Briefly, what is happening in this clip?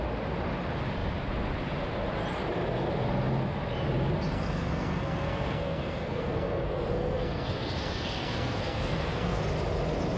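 Go-kart engine heard onboard at racing speed, its pitch rising and falling through the corners.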